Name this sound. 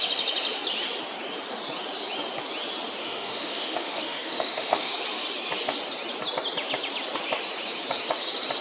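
songbird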